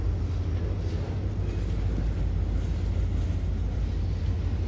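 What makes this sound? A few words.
freight train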